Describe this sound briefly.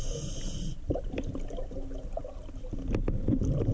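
Scuba diver breathing through a regulator underwater, heard through the camera housing.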